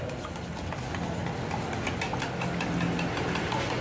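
Metal spoon stirring gravy in a stainless steel mug, clinking quickly against the inside of the cup at about four clinks a second from about a second in. A steady low hum runs underneath.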